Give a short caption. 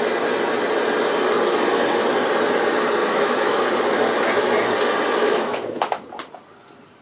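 Hair-dryer blower forcing air through a coal forge.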